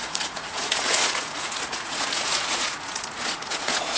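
White plastic poly mailer bag crinkling and rustling in the hands as it is opened and the contents are pulled out.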